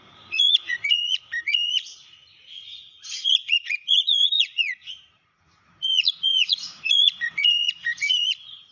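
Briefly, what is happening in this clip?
Oriental magpie-robin (kacer) singing.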